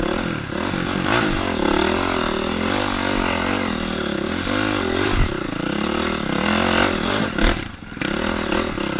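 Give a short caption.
Honda CRF four-stroke dirt bike engine revving up and down with the throttle while riding a rough woods trail, with chassis clatter and a few sharp knocks as the bike hits bumps.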